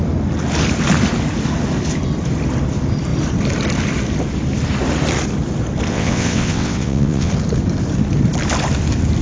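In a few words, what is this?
waves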